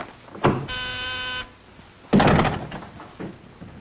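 A short office buzzer sounds once for under a second, the intercom signal of a visitor waiting, between a light knock and a louder door thump about two seconds in.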